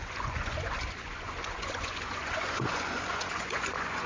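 Water and broken-up ice on a freezing lake: a steady trickling wash with scattered faint clicks, and one brief low knock about three seconds in.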